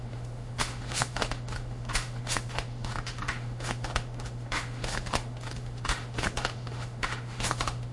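A tarot deck being shuffled by hand: the cards snap and flick against each other in quick, irregular clicks, about two or three a second. A steady low electrical hum runs underneath.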